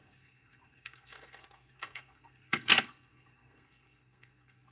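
A strip of adhesive tape being pulled off the roll: a short rustle and a click, then a loud, short rip just before three seconds in. A faint steady low hum runs underneath.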